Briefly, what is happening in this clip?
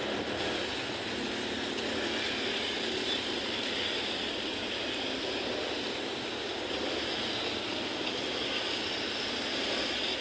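Steady traffic noise heard from a motorcycle riding in congested stop-and-go traffic: the bike's engine and the surrounding cars and motorbikes, with no single event standing out.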